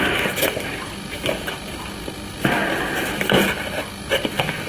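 Handling of a small cardboard box: faint rubbing and scraping of fingers on the box, with a sharp click about three and a half seconds in and a few light taps after it.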